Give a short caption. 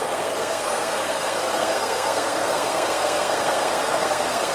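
Miele C3 canister vacuum cleaner switched on with a click.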